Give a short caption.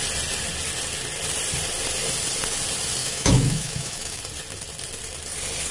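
Chila batter sizzling on a hot, oiled ordinary tawa.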